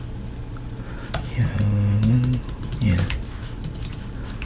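Typing on a computer keyboard: scattered key clicks as code is entered. A low, wordless voice sounds briefly about two seconds in and again around three seconds.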